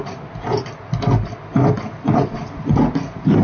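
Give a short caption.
Large tailor's shears cutting through a length of fabric.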